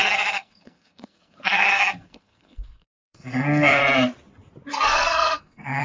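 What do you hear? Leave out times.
An animal calling over and over: about twenty short, pitched calls in a row.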